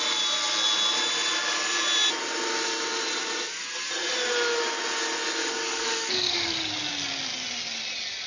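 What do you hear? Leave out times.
Electric angle grinder running with a steady whine while its disc cuts grooves into a wooden board, the pitch dipping briefly under load a couple of times.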